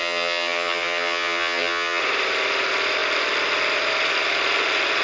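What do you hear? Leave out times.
Visible V8 clear plastic model engine's rotating assembly spinning up to about 3,500 rpm during the run-in of a new crankshaft.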